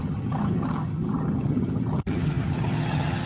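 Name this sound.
engine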